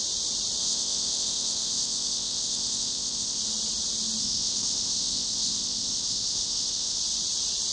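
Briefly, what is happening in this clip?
Dense, steady chorus of insects.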